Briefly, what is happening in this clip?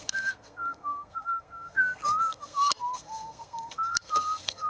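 A person whistling a wandering tune in short held notes. A few sharp clicks and crunches cut across it.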